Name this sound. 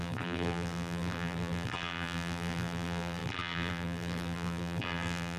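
chimes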